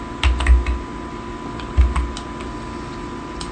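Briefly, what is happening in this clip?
Computer keyboard keys and mouse buttons clicking: scattered clicks.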